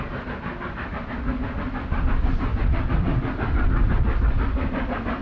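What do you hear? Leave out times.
Steam-hauled train running on the line, with a fast, steady clatter of wheels and rail joints and a hiss of steam.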